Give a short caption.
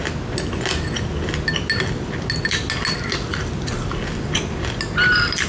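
Close-miked chewing of a mouthful of black sesame seeds and passionfruit: irregular crisp crunches and clicks.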